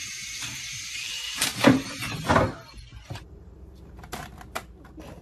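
A steady hiss with two loud knocks about one and a half and two and a half seconds in, then a string of short, sharp clicks and taps as a cat's paw paws through plastic makeup containers and bottles in a drawer, knocking them against each other.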